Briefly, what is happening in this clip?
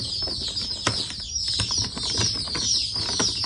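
A brood of baby chicks peeping constantly, many short high chirps overlapping, with hard clicks and knocks as rocks are set into the plastic tray of a chick waterer.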